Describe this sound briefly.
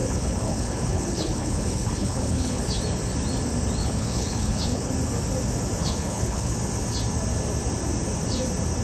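Insect chirping.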